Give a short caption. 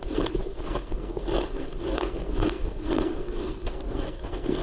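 Close-miked chewing of a mouthful of crushed ice.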